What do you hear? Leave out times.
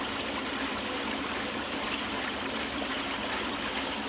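Water bubbling and churning in a pond filter's aeration chamber, air rising through floating kaldnes filter media, over a steady low hum from the electric air pump.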